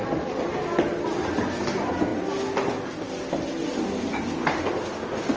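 Footsteps going down hard stairs, a scattered series of light steps, over indistinct background voices.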